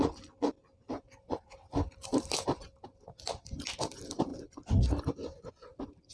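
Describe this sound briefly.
Close-miked crunching and chewing of raw vegetables such as sliced bitter melon, an irregular run of crisp bites and chews with a few louder sharp crunches.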